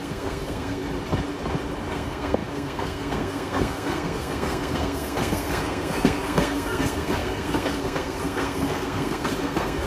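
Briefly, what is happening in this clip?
Passenger carriages of a heritage train hauled by steam locomotive 3001 rolling along, heard from on board: wheels clicking over rail joints over a steady running hum.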